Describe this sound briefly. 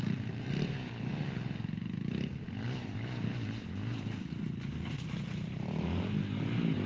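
Honda XRM underbone motorcycle engines revving on a dirt track.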